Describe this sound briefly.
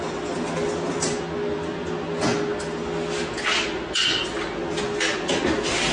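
A long cardboard box being handled on a plastic folding table: scattered knocks and taps.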